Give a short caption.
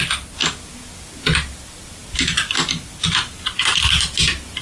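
Typing on a computer keyboard.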